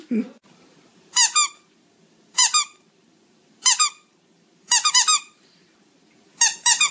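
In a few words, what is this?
squeaky toy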